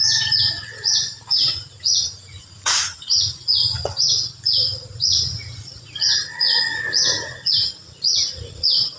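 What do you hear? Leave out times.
A bird calling over and over.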